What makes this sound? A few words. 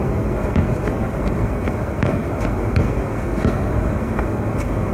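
basketball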